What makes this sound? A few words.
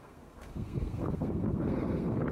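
wind noise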